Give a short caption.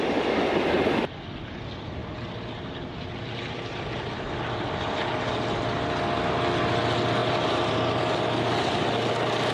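Train running noise with a diesel locomotive horn.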